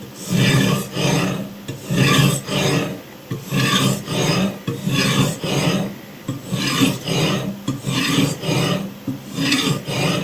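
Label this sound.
knife sharpener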